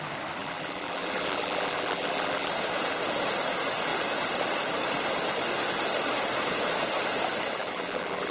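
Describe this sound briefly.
A small rocky mountain stream running and splashing over stones, a steady rush of water that steps louder or softer several times.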